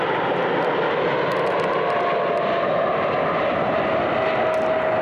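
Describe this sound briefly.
Boeing 747-400's four General Electric CF6-80C2 turbofans running loud as the jet flies low on final approach to land. A steady jet noise with a whine that drifts slightly in pitch.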